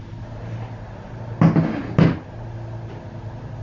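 Two sharp knocks about half a second apart, the second the louder, over a steady low hum.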